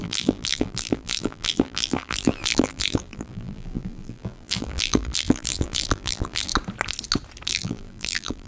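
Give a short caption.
Close-miked wet mouth sounds for ASMR 'ear eating'.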